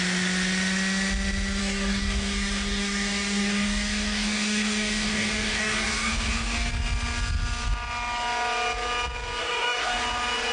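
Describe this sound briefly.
Twin-engine remote-controlled model helicopter running up.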